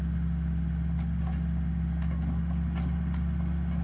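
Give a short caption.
Bobcat X331 mini excavator's diesel engine running steadily while the boom, bucket and swing are worked.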